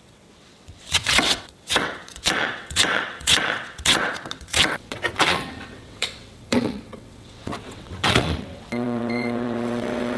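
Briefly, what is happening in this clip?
Kitchen knife chopping garlic scapes on a wooden cutting board.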